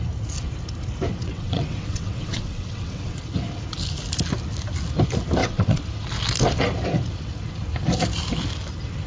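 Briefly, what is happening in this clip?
Catfish being skinned with pliers: irregular short tearing and scraping sounds as the skin is pulled from the flesh, with small knocks of the fish and pliers against a plastic board, over a steady low rumble.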